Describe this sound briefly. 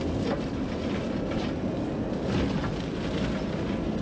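Kubota SVL75-2 compact track loader's diesel engine running hard while its Skidpro brush cutter head chews through brush: a steady, loud machine rush with frequent cracks and snaps of wood.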